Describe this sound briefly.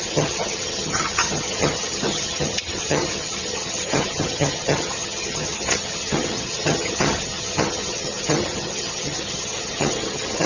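Crab pieces deep-frying in a wok of hot oil: a steady sizzling hiss with irregular sharp pops and crackles.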